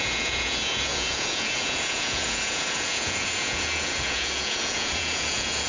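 Table saw running and ripping a wooden board as it is fed along the blade: a steady, loud mix of motor whine and cutting noise.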